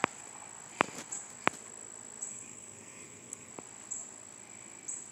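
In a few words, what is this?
high-pitched tone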